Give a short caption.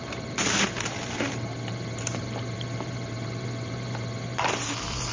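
Small clicks and clatter of hands working on a wired-up electrical apparatus.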